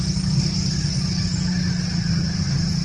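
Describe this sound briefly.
Steady low engine-like rumble, like a vehicle running or idling, with a constant high-pitched whine above it.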